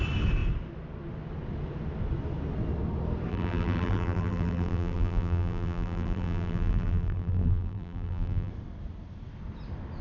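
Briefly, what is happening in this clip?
Highway road traffic.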